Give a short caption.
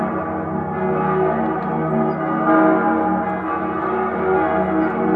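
Salzburg Cathedral's bells ringing together in a full peal. Many overlapping bell tones blend into one dense, continuous sound.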